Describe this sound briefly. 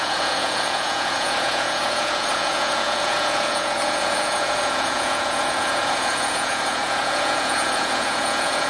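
Fire truck's aerial ladder extending under hydraulic power: the truck's engine and hydraulic pump run steadily, with several held tones over a mechanical hum.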